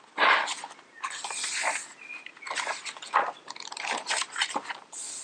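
Paper pages of a notebook refill being fanned and flipped inside a leather cover: faint, scattered rustles and brushing, with a sharper flick about three seconds in.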